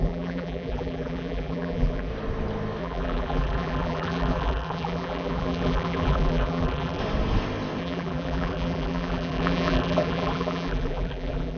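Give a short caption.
Canal boat's motor running at a steady hum while the boat cruises.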